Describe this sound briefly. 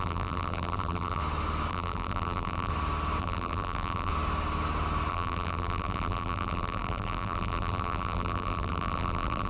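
Cessna 150's four-cylinder Continental O-200 engine and propeller droning steadily at cruise power, heard from inside the cockpit with an even rushing hiss of airflow over it.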